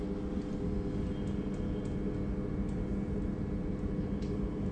Lüftung vor dem alten Brauereigebäude